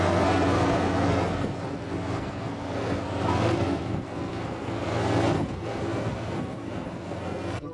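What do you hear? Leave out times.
A boat motor running steadily at speed, with water rushing past and wind buffeting the microphone.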